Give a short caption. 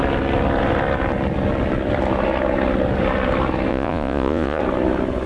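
An engine running steadily: a low drone with several held tones that does not stop or change much.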